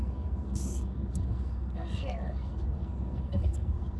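Steady low rumble of a car's cabin on the move, with a short hiss close to the microphone about a second in and a voice sounding briefly around two seconds in.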